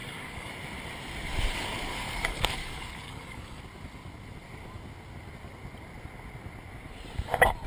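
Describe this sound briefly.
Ocean surf washing and churning around a camera held at water level.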